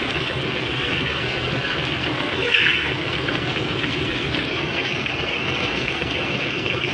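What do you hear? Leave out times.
Heavy rain pouring down as a steady hiss, with a low truck engine idling underneath for most of it. Brief distant voices call out a few times.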